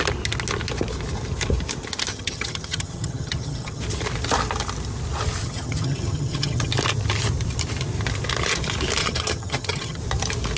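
New brake pad wear sensor being unwrapped: plastic packaging crinkling and tearing in irregular crackles, over a steady low background hum.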